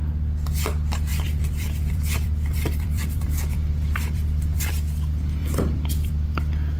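Star Wars: Unlimited trading cards being flipped through by hand: scattered soft clicks and slides of card stock as each card is moved to the back of the pack. A steady low hum runs underneath.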